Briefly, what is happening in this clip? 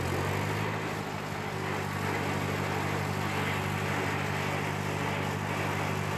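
Cockshutt 30 tractor under way in low range, third gear: the engine runs loud and steady along with the whine of its double-reduction bull-gear rear end.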